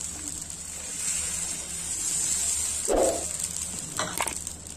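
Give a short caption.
Dosa batter sizzling faintly and steadily on a hot tawa.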